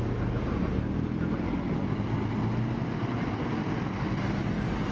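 Scania K410iB coach's 13-litre six-cylinder diesel engine running steadily as the bus drives past, a low drone, mixed with passing motorcycle and car traffic.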